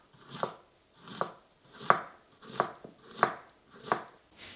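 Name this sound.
knife chopping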